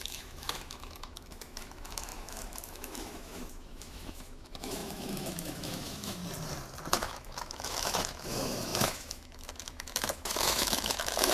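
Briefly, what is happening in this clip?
Plastic packaging crinkling and tearing as it is handled, in irregular stretches with a few sharp clicks.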